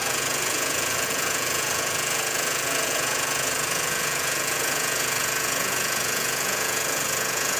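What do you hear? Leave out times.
A small engine running steadily at constant speed with a fast, even knocking and a loud hiss over it.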